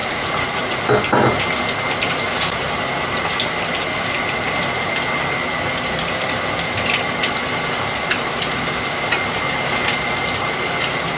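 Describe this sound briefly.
Chicken pieces coated in potato starch deep-frying in hot oil: a steady sizzle of bubbling oil as the pieces go in and begin to cook. A few sharp pops stand out.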